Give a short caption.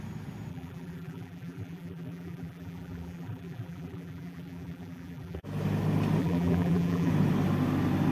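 JCB 3DX backhoe loader's diesel engine working, its steady low note rising and easing as the load changes.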